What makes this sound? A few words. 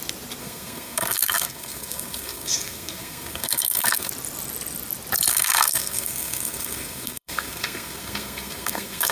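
stirring spoon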